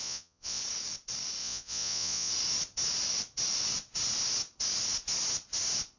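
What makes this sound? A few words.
spray gun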